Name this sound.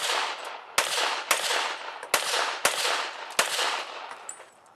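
gunshots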